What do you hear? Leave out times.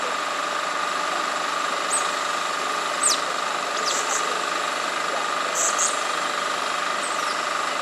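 Steady outdoor background hiss with a constant high drone, broken by several short, high chirps, some falling sharply in pitch, scattered through the first two-thirds.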